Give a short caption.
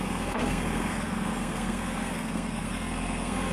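2005 JCB 3CX backhoe loader's diesel engine running, its speed rising and falling as the machine moves and works its loader arm.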